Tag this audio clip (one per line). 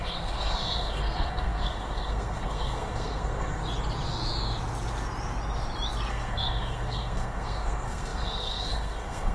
field
sheep